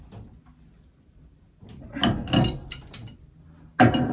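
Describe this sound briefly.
Pipe wrenches working a threaded steam-pipe union tight.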